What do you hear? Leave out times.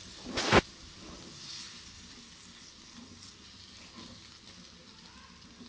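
Spiced potato, onion and tomato masala sizzling in a non-stick kadai while a wooden spatula stirs and scrapes through it, the masala being fried down with a little water.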